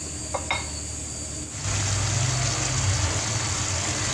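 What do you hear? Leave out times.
A wooden spatula stirring chicken and potato curry in a ceramic-coated wok, with sharp taps against the pan.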